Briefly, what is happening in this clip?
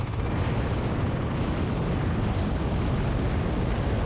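Rental go-kart engine running under load at speed, heard close up with wind rushing over the microphone.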